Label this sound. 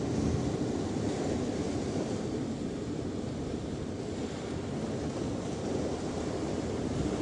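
ocean surf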